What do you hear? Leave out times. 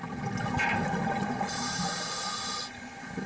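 Underwater sound of divers breathing.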